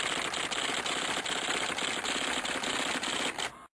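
Typewriter typing: a rapid, continuous clatter of key strikes that stops suddenly near the end, as a line of text finishes being typed out.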